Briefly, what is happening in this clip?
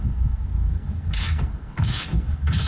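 Ratchet wrench clicking in short, irregular runs as the bolts holding a car's rear cross member are worked loose.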